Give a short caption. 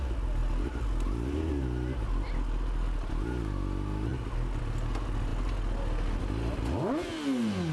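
Kawasaki Ninja ZX-10R's inline-four running through an Akrapovic full-system exhaust, idling and revved in three short throttle blips.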